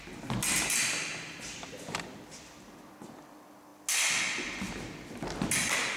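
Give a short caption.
Fencing footwork stamping on a wooden sports-hall floor mixed with foil blades striking, four loud hits with lighter taps between, each ringing on in the hall's echo.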